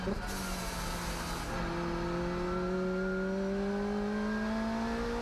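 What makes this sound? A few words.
car engine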